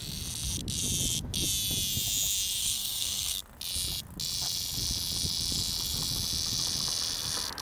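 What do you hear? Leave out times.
Cicadas buzzing in a steady high-pitched drone that cuts out briefly now and then.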